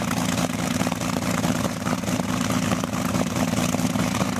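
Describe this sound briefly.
Messerschmitt Bf-109's V12 aero engine running steadily on the ground, propeller turning.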